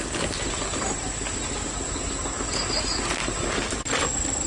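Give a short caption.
Rustling of leaves, branches and a plastic bag as fruit is picked by hand and tipped into a woven basket, over a steady high-pitched insect drone.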